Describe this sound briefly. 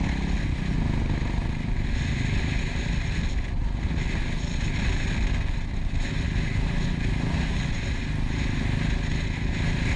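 Dual-sport motorcycle engine running under throttle, heard from the bike itself.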